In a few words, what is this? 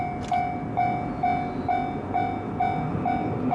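crossing bell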